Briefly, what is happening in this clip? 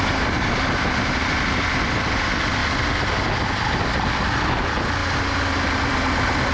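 Aprilia RSV 1000 R Tuono's 60-degree V-twin engine running while the bike rides along.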